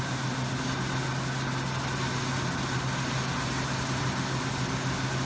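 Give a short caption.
Aluminium checker plate coiling line running.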